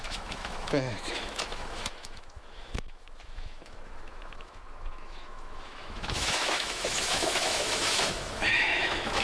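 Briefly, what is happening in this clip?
Plastic bags and crinkly snack packaging rustling and rattling as they are rummaged through and sorted.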